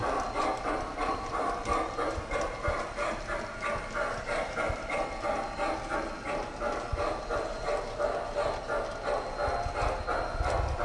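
O gauge model train tanker cars rolling along three-rail track, the wheels making a steady rhythmic clicking clatter over the rail joints with a running rumble.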